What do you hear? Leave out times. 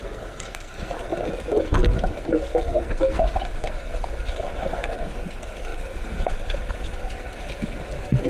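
Water trickling and gurgling along a sailboat's hull, a steady wash with scattered light clicks and knocks.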